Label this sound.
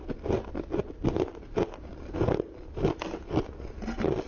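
ice chewing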